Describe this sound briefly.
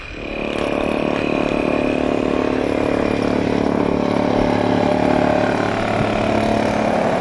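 Street traffic and road noise heard from a moving bicycle.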